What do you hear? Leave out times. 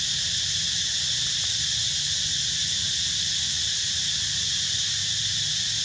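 A steady insect chorus of crickets or cicadas, a constant high-pitched buzz that holds unchanged throughout.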